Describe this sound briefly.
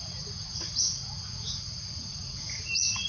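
Forest ambience: a steady high-pitched insect drone.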